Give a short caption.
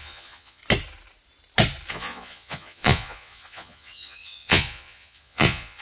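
Repeated chopping.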